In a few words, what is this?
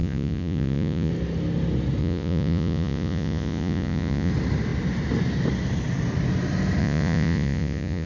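motorcycle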